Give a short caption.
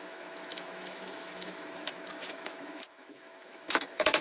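Mallet striking a leather punching tool.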